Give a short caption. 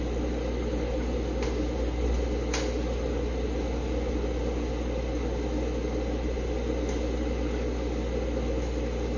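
Aquarium air system running: a steady low bubbling and hum from the air pump and airline in a goldfish fry tank, with scattered sharp clicks.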